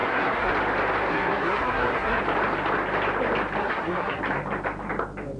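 Audience applauding steadily, then thinning out to a few scattered claps and stopping near the end.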